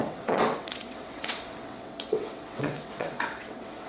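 Cooked Dungeness crab shell being cracked and pulled apart by hand: a series of short sharp cracks and snaps, the loudest about half a second in.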